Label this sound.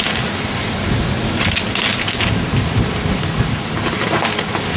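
spray can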